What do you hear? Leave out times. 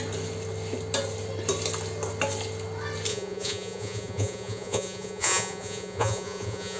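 A spoon stirring and mixing chunky karonda and chilli pickle in a stainless steel bowl.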